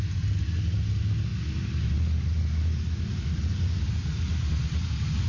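Engines of classic cars cruising past on a street, a steady low rumble.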